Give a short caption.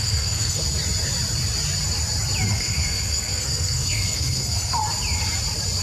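Forest ambience: a steady high-pitched insect drone.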